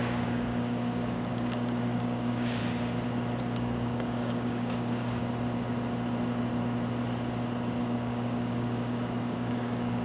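Steady electrical hum and fan hiss from running test equipment, with two quick pairs of mouse clicks about one and a half and three and a half seconds in.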